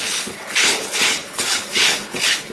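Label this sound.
spatula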